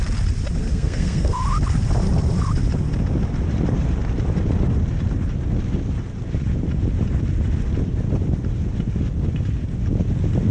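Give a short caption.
Wind buffeting the microphone of a camera moving fast along a snowy track: a loud, steady low rumble.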